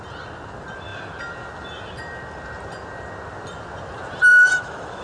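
Blue jay giving a short, loud, raspy call about four and a half seconds in, a mimicry of a red-tailed hawk's scream, with a weaker second note just after it. The field recording has a steady hiss, and woodpeckers and crows are faint in the background.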